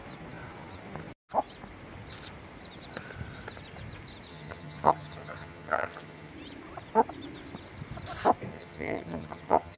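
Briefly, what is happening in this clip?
Hen clucking among peeping chicks, with scattered sharp clicks.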